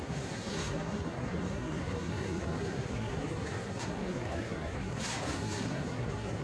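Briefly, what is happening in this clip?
Freight train's steel-wheeled covered hoppers and tank cars rolling past close by: a steady rumble of wheels on rail. Short high-pitched wheel screeches come a few times.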